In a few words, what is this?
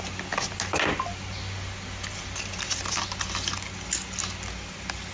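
packaging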